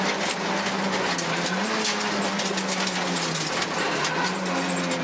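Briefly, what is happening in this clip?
Rally car's engine heard from inside the cabin on a gravel stage, running at a wavering, fairly steady pitch, with many small clicks of gravel hitting the car.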